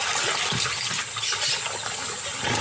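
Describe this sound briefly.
Giant otters giving several short, irregular growls and snorts, with wet water and chewing sounds as they eat fish at the water's edge.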